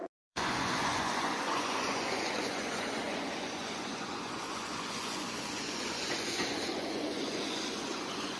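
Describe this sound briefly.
Street traffic on wet asphalt.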